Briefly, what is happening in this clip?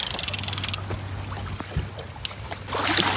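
Water slapping and sloshing against the side of a small fishing boat, over a steady low hum.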